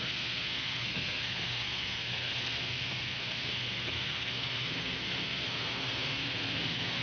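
HO-scale model freight cars rolling past on the track, a steady rushing hiss of wheels on rail with a faint low hum underneath.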